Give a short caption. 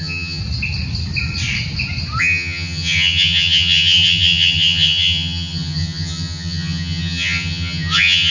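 Birds calling.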